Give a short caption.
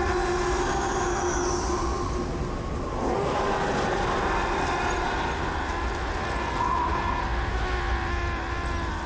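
Film soundtrack: a loud, sustained layered chord-like drone that starts suddenly and holds with small shifts.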